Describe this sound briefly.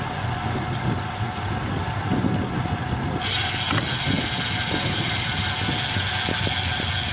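Road bike's freehub ticking in quick clicks over steady riding noise.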